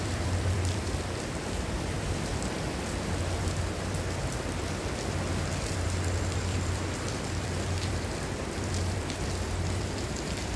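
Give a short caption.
Heavy rain pouring steadily onto wet paving and foliage, with a dense patter of drops and a steady low rumble underneath.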